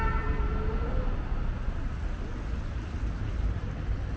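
Street traffic: a steady low rumble of passing vehicles. A pitched tone carried over from just before fades out in the first moment.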